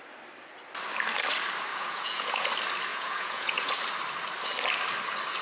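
Water trickling and splashing over a photographic print in a darkroom processing tray, starting suddenly about half a second in, with small drips and splashes.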